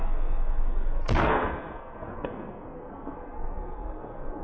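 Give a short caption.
Five rifle shots from AR-pattern rifles in .223 Wylde and .50 Krater, the .50 Krater fitted with a muzzle brake. The shots come at uneven intervals.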